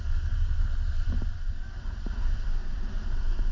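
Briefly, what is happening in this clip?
Wind buffeting the microphone: a steady low rumble, with a few faint knocks.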